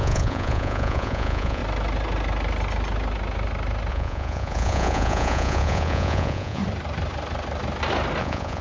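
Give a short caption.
Diesel tractor engines running.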